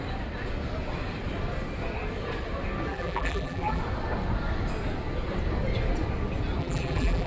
Xujiahui, Shanghai - soundwalk
Through the underground passage to the subway station, Voice message broadcasting station, In the subway station platform, Crowd, Binaural recording, Zoom H6+ Soundman OKM II
Shanghai, China